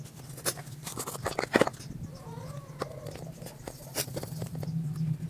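Handling a plastic jar of polishing paste and rubbing the paste by hand over a steel cleaver blade: a few small sharp clicks and knocks, loudest a little under two seconds in, then faint rubbing.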